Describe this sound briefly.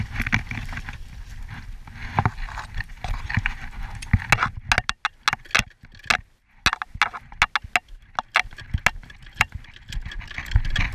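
Tirfor hand winch being worked with its lever, its jaws clacking in a steady clatter as the wire rope is tensioned to pull a tree over.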